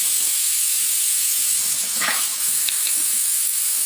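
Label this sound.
hiss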